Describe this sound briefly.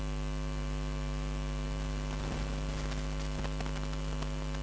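Steady electrical mains hum, a low 50 Hz drone with a buzz above it, running unchanged and covering everything else. A few faint knocks come through it.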